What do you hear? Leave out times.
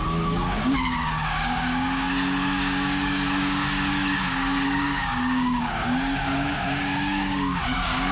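BMW E36 328i's M52B28 straight-six, heard from inside the cabin, revving up and dropping back over and over while the car is drifted, with tyres skidding and squealing.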